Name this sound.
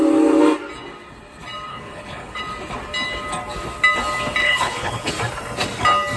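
steam locomotive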